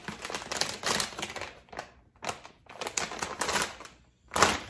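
Crinkly plastic blind-bag packaging being handled and opened, crackling in several bursts with short pauses between them.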